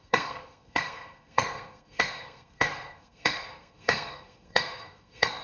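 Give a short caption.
Hand hammer striking a red-hot steel bar on an anvil, drawing out a long taper.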